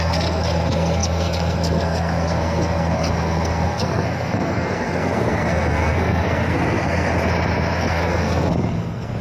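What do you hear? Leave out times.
Heavy diesel earthmoving machinery running with a steady, deep engine drone.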